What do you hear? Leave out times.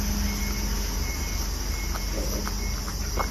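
Cat eating small pieces of carrot from a bowl: faint, irregular clicks of chewing and licking over a low steady hum.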